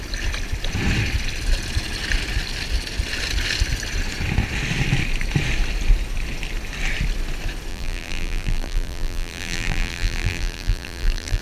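Small waves lapping and splashing against the side of an inflatable boat, swelling and fading every second or two, over a constant low rumble of wind on the microphone.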